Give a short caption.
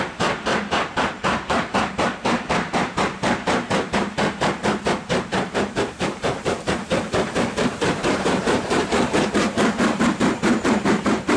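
Ex-LMS Black 5 two-cylinder 4-6-0 steam locomotive pulling away with a passenger train.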